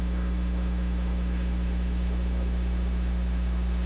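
Steady electrical mains hum in the microphone and sound system: a low, even buzz made of evenly spaced steady tones. A faint, distant voice wavers under it.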